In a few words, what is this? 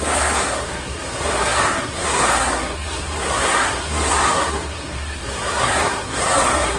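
fan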